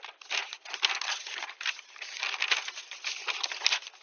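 Crinkling and rustling handling noise close to the microphone, dense with small crackles, which stops abruptly near the end.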